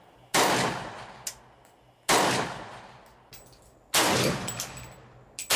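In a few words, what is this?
rifle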